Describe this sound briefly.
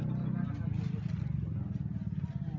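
An engine idling steadily close by, a low, rapid, even pulsing, with faint voices underneath.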